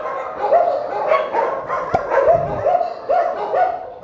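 Many shelter dogs barking at once, one of them barking steadily about twice a second above the rest.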